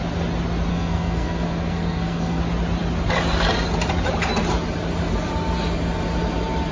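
Smart-51 PVC ID card printer starting a print job, over a constant low hum. About two and a half seconds in comes a burst of mechanical whirring and clatter, then from about halfway through a steady motor whine.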